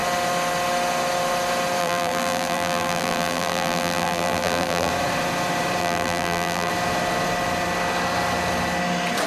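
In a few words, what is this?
hydraulic press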